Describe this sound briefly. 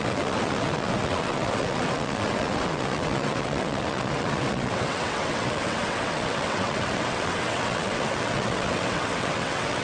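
Grand Falls, a wide muddy waterfall on the Little Colorado River in full flow.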